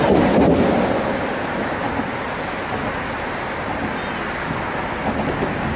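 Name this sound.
road traffic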